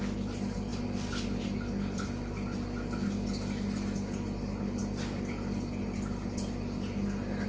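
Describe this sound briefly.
A steady low hum with faint dripping or trickling water and scattered light ticks.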